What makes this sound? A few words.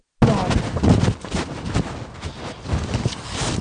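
microphone handling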